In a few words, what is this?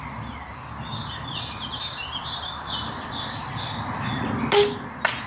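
crossbow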